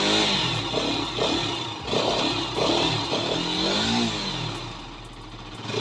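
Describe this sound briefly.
Bajaj Pulsar NS200 single-cylinder engine revved in several throttle blips, its pitch rising and falling and dropping back toward idle between them. It is running with its old stock air filter, which the owner suspects is behind the loss of pickup and mileage.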